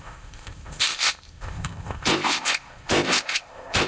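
GForce Arms 12-gauge pump-action shotgun fired in a quick string of shots less than a second apart. Between the shots come the double clack of the pump slide being worked back and forward.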